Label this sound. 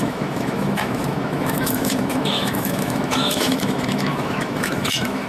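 phone repair tools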